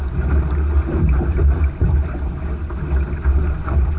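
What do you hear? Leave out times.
Wind buffeting the microphone and water rushing along the hull of a Thistle sailing dinghy under way, a steady mix of low rumble and hiss.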